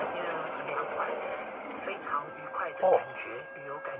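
People talking, sounding muffled and distant like voices from a radio or television. A steady held tone comes in a little past halfway and continues.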